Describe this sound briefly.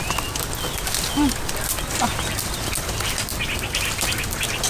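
Dry twigs and brush snapping and crackling, with branches rustling, as dead sticks are broken off by hand. The snaps come irregularly and closely spaced.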